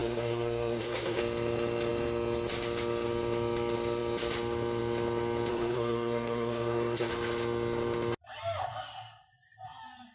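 Robotic MIG welding arc fed by a Miller Auto-Continuum power supply in its RMD pulse mode, welding a nut onto a steel part: a steady buzzing hum with a few brief louder surges. The arc cuts off abruptly about eight and a half seconds in as the weld finishes, and a quieter, uneven noise follows for about two seconds.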